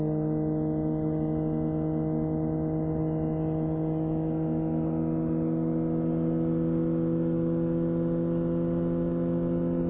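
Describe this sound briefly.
2004 Honda CBR1000RR Fireblade's inline-four running through an aftermarket Jardine titanium exhaust, holding nearly steady revs at highway cruise.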